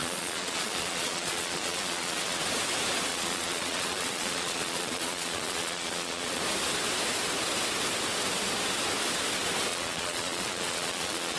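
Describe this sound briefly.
Whitewater of a river cascade rushing steadily into a rock-walled pool, heard close by.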